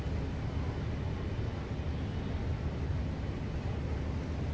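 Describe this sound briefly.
City bus running through traffic with a steady low engine and road rumble.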